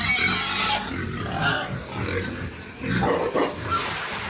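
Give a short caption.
A group of pigs grunting in their pen at feeding time.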